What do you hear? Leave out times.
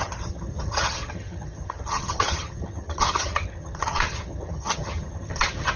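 A kitchen knife dicing onion and bell peppers on a cutting board.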